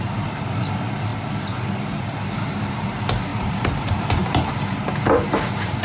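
Hands patting and pressing a ball of barley dough flat on a floured wooden board: soft pats and light knocks, with a few louder knocks near the end.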